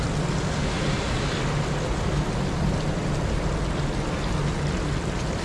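Steady rushing outdoor city ambience with a constant low hum underneath.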